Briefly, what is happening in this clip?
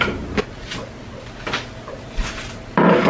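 Smoothie ingredients going into a glass blender jar: a string of knocks and clinks as bottles, tubs and a metal measuring cup are handled and tapped against the glass, some clinks ringing on briefly.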